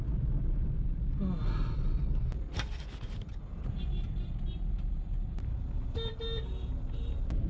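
Steady low rumble of a car's engine and road noise heard inside the cabin of a Hyundai hatchback in traffic, with vehicle horns honking briefly about one and a half seconds in and again about six seconds in.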